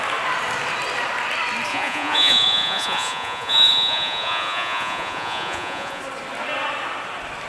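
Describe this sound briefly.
Youth basketball game in a large hall: a basketball bouncing on the court under a steady hubbub of children's and spectators' voices.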